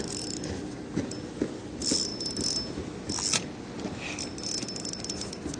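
Spinning reel being cranked in short spurts while jigging, giving a brief whirring hiss with each burst of winding, about four bursts with small ticks between them.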